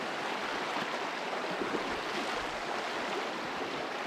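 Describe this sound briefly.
A flooding stream rushing steadily with a strong current.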